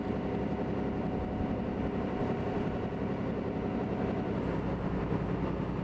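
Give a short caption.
Boat engine running steadily, heard from on board, a droning hum with a steady pitched note.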